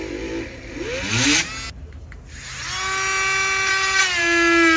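HOTO cordless rotary tool drilling into dense Australian hardwood. Its motor whine wavers under load, rises briefly and cuts out about two seconds in, then starts again about a second later as a steady whine that dips slightly in pitch just after four seconds. The tool struggles to drill the hardwood.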